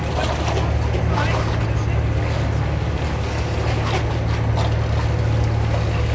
Hamburg, Deutschland - Pontoon and tourist boat
On the pontoon. Landungsbrücken near the Elbphilharmonie. Some tourist boats berthing. At the backyard, sounds of the Hamburg harbor.
Platz der Deutschen Einheit, Hamburg, Germany, 19 April 2019